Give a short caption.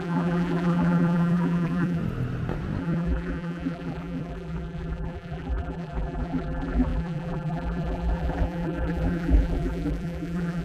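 Road traffic: a motor vehicle's engine running close by.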